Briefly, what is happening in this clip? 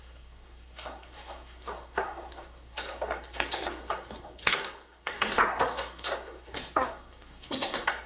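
Steel bar clamps clinking and clicking as they are slid, set and tightened around a laminated baltic birch plywood ring: an irregular scatter of sharp metal knocks and rattles in two flurries, with quiet pauses between.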